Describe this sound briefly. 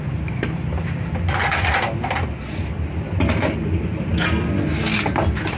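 Scattered light metal clinks and knocks as steel exhaust parts are handled on a concrete floor, over a steady low hum.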